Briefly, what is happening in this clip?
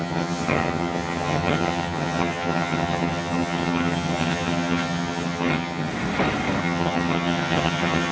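Railway passenger coaches rolling past at close range: a steady rumble of steel wheels on the rails, with occasional clacks as the bogies cross rail joints.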